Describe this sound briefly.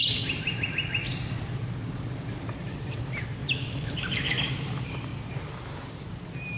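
Nightingale singing.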